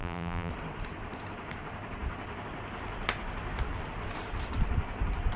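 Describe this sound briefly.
Hands handling a cardboard shipping box: scattered light taps, clicks and dull bumps on the cardboard.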